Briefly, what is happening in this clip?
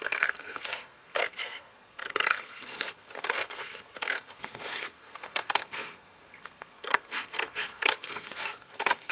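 Scissors cutting through a strip of thin white card.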